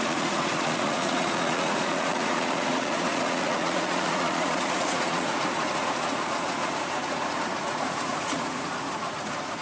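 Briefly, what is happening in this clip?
Fiat 480 tractor's three-cylinder diesel engine running steadily as it works a tractor-mounted wheat reaper through standing wheat.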